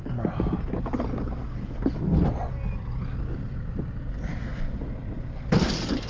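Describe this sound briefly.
Repeated knocks, clunks and scrapes of a jammed refrigerator being pried and shifted loose in a pickup truck's bed liner.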